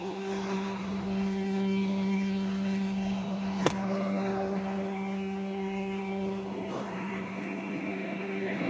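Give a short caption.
Steady electric hum from a GORSAN 50-ton hydraulic press's motor and pump unit, one unchanging low tone with overtones.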